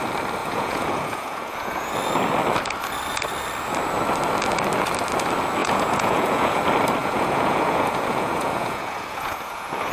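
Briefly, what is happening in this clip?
Onboard sound of a 1/10 electric RC touring car (Tamiya TA06 with a Hobbywing V10 21.5-turn brushless motor) racing: a motor and gear whine that rises in pitch each time it accelerates, over the hiss and rattle of the drivetrain and tyres on asphalt. Sharp clicks from the chassis now and then.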